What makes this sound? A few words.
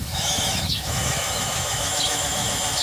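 RC motor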